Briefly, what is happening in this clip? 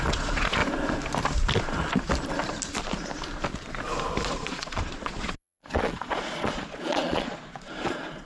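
Footsteps on a stony mountain trail, with trekking-pole tips clicking on rock, in a quick, uneven patter.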